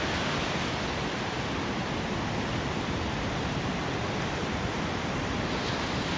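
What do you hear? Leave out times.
Ocean surf breaking on a beach.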